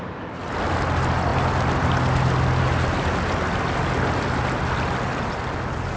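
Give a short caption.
Riverside night ambience.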